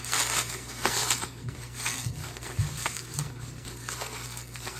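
Plastic bubble wrap crinkling and rustling as it is pulled and unwrapped by hand, with scattered sharp crackles.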